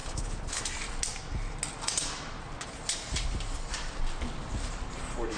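Irregular clicks and scrapes from a steel tape measure being handled and moved over a hard floor, with people shifting around it.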